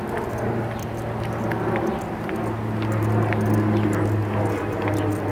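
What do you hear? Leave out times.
Footsteps of hard-soled shoes on asphalt at a steady walking pace, over a steady low hum.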